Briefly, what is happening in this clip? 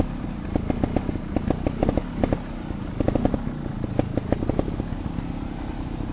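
Trials motorcycle engine running at low revs down a steep descent.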